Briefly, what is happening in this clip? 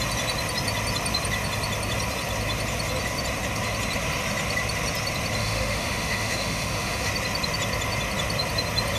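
KS Group mini combine harvester running under load while cutting and threshing wheat: a steady engine drone with a constant mechanical whine and fast, fine ticking from the working machinery.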